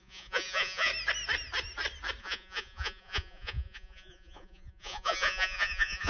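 High-pitched laughter in quick repeated pulses, several a second, starting about half a second in, easing off briefly near 5 s and picking up again at the end.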